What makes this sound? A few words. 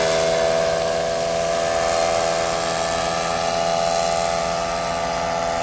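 paramotor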